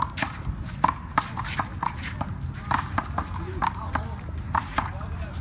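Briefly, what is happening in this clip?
One-wall handball rally: quick, irregular sharp slaps of the small rubber ball struck by hand and hitting the wall and concrete court.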